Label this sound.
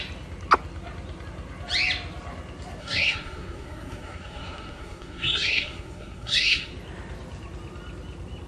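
parrot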